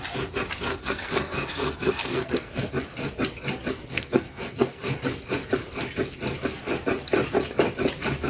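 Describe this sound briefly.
Stone mano scraping back and forth over a stone metate, grinding dried red chiles and salt into a paste, in a quick, even rhythm of rasping strokes.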